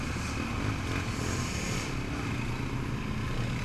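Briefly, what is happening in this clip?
ATV engine running under way on a dirt trail, its pitch rising and falling with the throttle, with a higher whine that wavers along with it.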